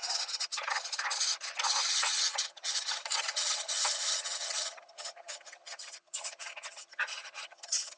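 Can of expanding spray foam dispensing through its tube: a hissing, sputtering spray, almost continuous for about five seconds, then in short spurts.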